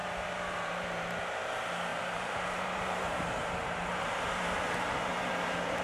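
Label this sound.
SUV engine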